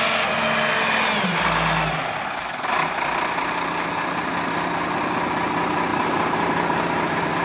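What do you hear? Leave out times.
A 1989 Ford L8000 dump truck's 7.8-litre six-cylinder diesel engine running steadily at idle.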